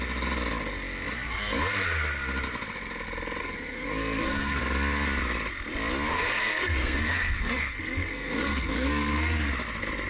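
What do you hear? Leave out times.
Dirt bike engine revving up and easing off again and again as it is ridden, with wind rushing over the helmet microphone. A few sharp knocks cut through.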